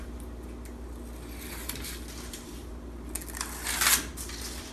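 A strip of tape backing being peeled off, one brief tearing noise about four seconds in, with only faint room noise before it.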